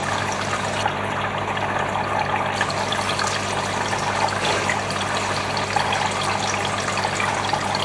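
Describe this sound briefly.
Steady trickle and splash of water circulating in a fish tank, over a low steady motor hum.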